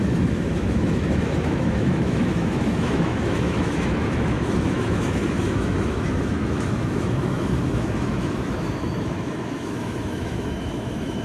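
Mixed freight train's cars rolling past close by: a loud, steady rumble of wheels on rail that fades over the last few seconds as the end of the train goes by.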